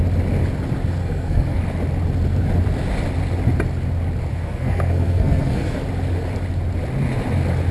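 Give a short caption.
Yamaha 70 hp outboard motor running steadily at trolling speed, about 1,200 RPM, a low steady hum, under wind on the microphone and water noise around the hull.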